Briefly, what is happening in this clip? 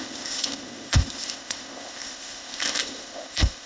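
A digging tool chopping into dry, root-filled soil.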